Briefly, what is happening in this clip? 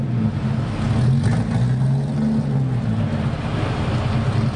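A custom Cobra-style roadster's engine revving up and down at a low pitch.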